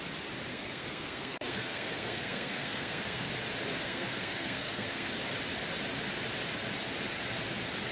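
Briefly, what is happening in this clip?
Steady rushing of flowing water, an even hiss-like roar from a waterfall or river.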